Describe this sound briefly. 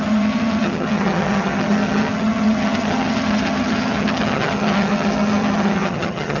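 A Ford Escort rally car's engine heard from inside the cabin.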